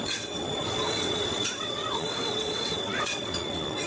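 Coal forge fire with its air blast running steadily, and three sharp metal clicks as an iron rod is worked in the fire. A thin steady high whine runs underneath.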